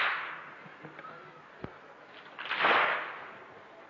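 A crowd of mourners striking their chests in unison (latm), two loud strokes about three seconds apart, each a broad slap that dies away over most of a second.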